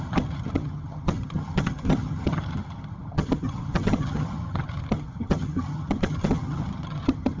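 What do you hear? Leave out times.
Fireworks display.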